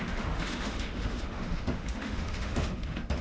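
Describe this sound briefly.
A vehicle driving over rough ground: a constant deep rumble under dense rattling and clattering.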